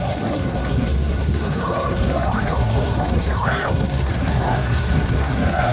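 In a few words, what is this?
car engine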